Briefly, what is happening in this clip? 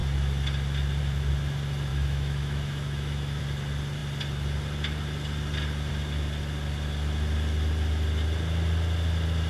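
Off-road competition buggy's engine running at low revs with slow changes in pitch.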